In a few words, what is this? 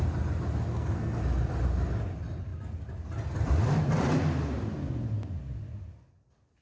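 car engine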